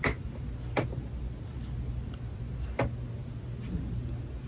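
A few faint, sharp, irregularly spaced clicks from a piece of quilting cotton being handled while it is held up.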